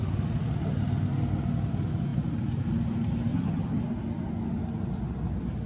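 Steady low rumble of an engine running, with a faint even hum holding through the middle.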